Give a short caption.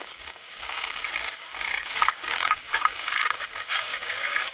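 Irregular scratchy rubbing strokes of a small pad worked by hand over an embossed copper panel.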